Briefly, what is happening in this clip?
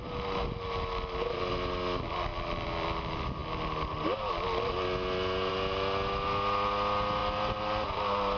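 A 1984 Yamaha RZ350's two-stroke parallel-twin engine and exhaust on the move, heard close to the exhaust silencer.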